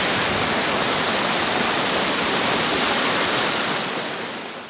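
Close-up rush of water pouring and splashing over the rock ledges of a small cascade, loud and steady, fading out near the end.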